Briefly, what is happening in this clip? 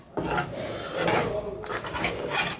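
A spatula scraping and stirring scrambling eggs in a nonstick frying pan, in a string of quick, uneven strokes.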